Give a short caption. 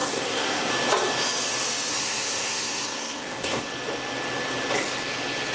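A 1997 Fadal VMC4020 CNC vertical machining center is running, with a steady mechanical whir and a constant high tone throughout.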